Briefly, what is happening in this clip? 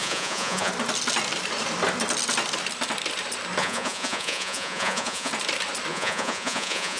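Dimter ProfiPress high-frequency gluing press running, with a continuous dense clatter of rapid clicks and knocks from its feed and press mechanisms as wooden strips pass through.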